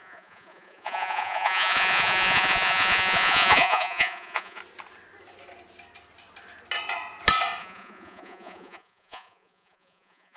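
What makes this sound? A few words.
power tool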